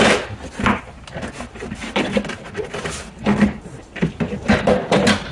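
Handling noises in a car's front wheel well: the plastic wheel-well liner scraping as it is held back, a sharp click about half a second in, then scattered light knocks and scrapes.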